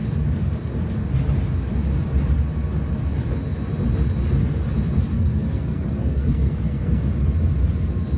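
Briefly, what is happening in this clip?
Cabin noise of a Belkommunmash BKM 802E low-floor tram under way: a steady low rumble of wheels on rail, with a faint high steady whine running through it.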